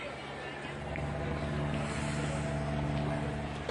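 A motor vehicle's engine running steadily close by, a low hum that grows louder about a second in.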